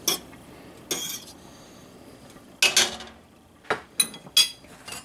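Metal fork clinking and scraping against the side of a stainless steel pot while searching through broth, about seven irregular clinks, some ringing briefly.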